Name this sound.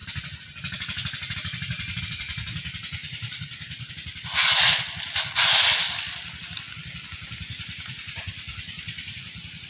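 catfish splashing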